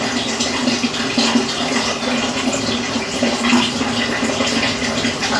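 Aquarium water circulating and bubbling, a steady rush with small irregular plinks, over a steady low hum from the tank's pump.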